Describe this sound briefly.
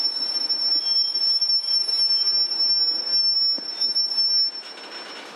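Union Pacific freight cars rolling slowly on yard track, their wheels giving a steady high-pitched squeal over the rumble and clatter of the train.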